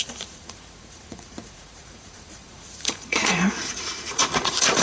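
Pencil faintly scratching as it marks patterned scrapbook paper, then paper rustling and sliding as the sheet is handled, loudest near the end.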